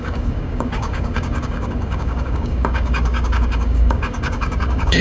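Poker-chip-shaped scratcher coin scraping the latex coating off a $50 Florida Lottery scratch-off ticket in rapid back-and-forth strokes, many per second, with no pause.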